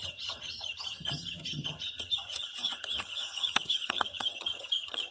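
An animal's high, rapidly pulsing trill, steady throughout. Several sharp clicks and rustles from grapevine leaves and stems being handled come in between, the loudest around four seconds in.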